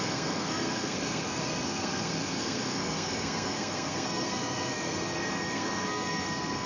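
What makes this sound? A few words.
hydraulic machinery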